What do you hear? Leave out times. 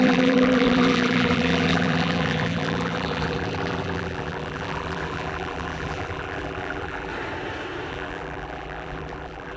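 Single-engine propeller plane, a Cessna 206, flying overhead on final approach.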